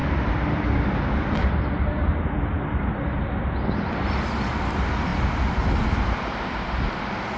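Steady outdoor street background noise, a low rumble of traffic, with a single click about one and a half seconds in.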